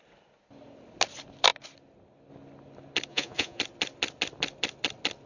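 Airsoft gun firing: three single sharp shots, then a fast, evenly spaced string of shots at about five a second, over a faint steady hum.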